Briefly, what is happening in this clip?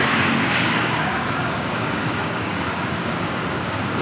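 Roadside traffic noise: vehicles passing on a street, steady throughout.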